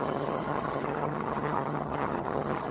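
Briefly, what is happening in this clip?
Wind buffeting the microphone and tyre rumble from a Talaria Sting MX4 electric dirt bike riding on city streets. A faint motor whine rises and falls in pitch as the bike speeds up and slows.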